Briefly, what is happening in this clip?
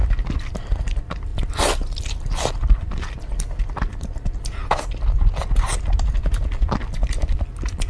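Close-miked eating sounds: noodles slurped from broth and chewed, with irregular wet mouth smacks and clicks. A steady low hum runs underneath.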